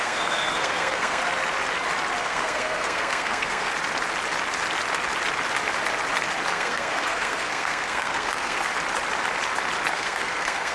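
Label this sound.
applause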